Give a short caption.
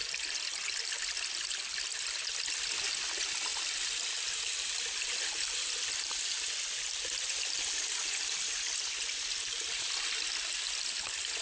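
Steady underwater water noise from a boat-mounted underwater camera in murky river water: an even, fairly high hiss with fine crackling throughout, and no clear whale calls.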